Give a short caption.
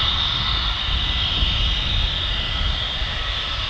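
Embraer E175 jet airliner's GE CF34 turbofan engines at taxi power.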